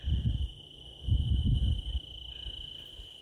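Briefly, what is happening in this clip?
Insects trilling in one steady, high-pitched, unbroken note.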